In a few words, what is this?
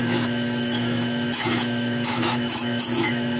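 lathe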